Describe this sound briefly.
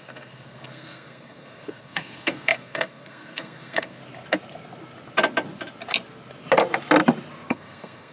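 Scattered sharp clicks and taps from a socket ratchet with an extension and from hard plastic parts being worked by hand, irregular and uneven in loudness.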